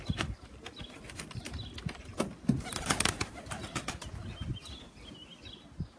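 Pigeons' wings flapping and clapping as a flock comes down to land on a loft roof, in short sharp claps with a busy burst about three seconds in. Faint high bird chirps sound between the claps.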